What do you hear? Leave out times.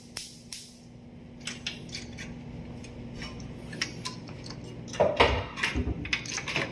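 Irregular metallic clicks, clinks and rattles from hands working on the wiring and metal parts inside an opened gas range.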